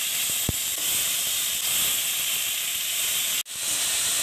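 Sliced onions sizzling in hot oil in a metal kadai, a loud steady hiss. It drops out for an instant about three and a half seconds in, then the sizzling resumes as the onions, tomato and green chilli are stirred with a spatula.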